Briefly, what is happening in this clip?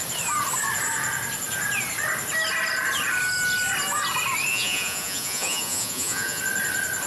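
Chickens clucking, with a rooster's drawn-out crow now and then, repeating on and off throughout, over a steady high-pitched hum.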